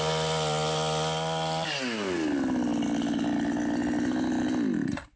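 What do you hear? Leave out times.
Huter BS-45 two-stroke petrol chainsaw sawing through a birch log.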